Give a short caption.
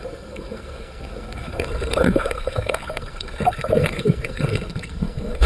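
Muffled underwater sound picked up through a camera held underwater: scattered sharp knocks and clicks.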